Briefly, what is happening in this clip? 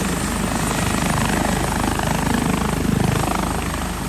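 Airbus H145 twin-turbine helicopter running with its rotor turning.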